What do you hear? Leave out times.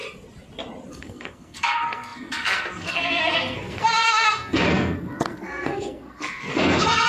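Goats bleating in quavering calls.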